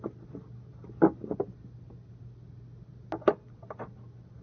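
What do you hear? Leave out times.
Irregular clicks, taps and light clunks of hands handling hoses and parts in a van's engine bay.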